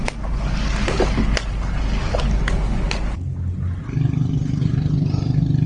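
Noisy water-and-handling sounds with several sharp knocks, then after an abrupt change a steady low hum like a small motor running.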